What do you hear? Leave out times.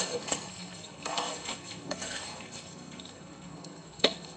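Steel spoon scraping and clinking against a pressure cooker as thick cooked macaroni is stirred and scooped, with a few sharp clicks.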